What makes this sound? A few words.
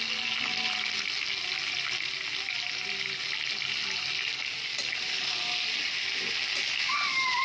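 frying food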